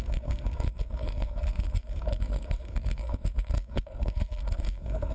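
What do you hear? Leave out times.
Mountain bike rolling over a dirt trail, heard from a camera mounted on the bike: a steady low rumble of wind on the microphone and knobby tyre noise, with frequent small knocks and rattles from bumps.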